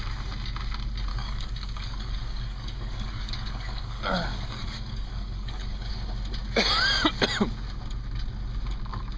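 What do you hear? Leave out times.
Tow vehicle's engine running steadily while reversing a boat trailer down a launch ramp, heard from inside the vehicle's cargo area, with a few short voice-like sounds over it.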